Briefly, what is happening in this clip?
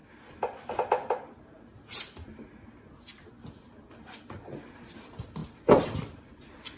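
Scattered knocks and clicks of someone working at a kitchen counter.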